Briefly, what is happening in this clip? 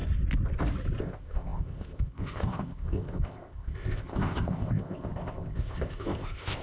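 Water lapping against the hull of a drifting boat, with uneven wind buffeting the microphone.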